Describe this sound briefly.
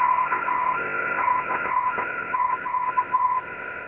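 Morse code 'CQ' sent over and over as a beeping tone of about 1 kHz in long and short beeps, received on a shortwave AM receiver. Steady static hiss and a steady whistle run under it, the sign of a weak, noisy signal.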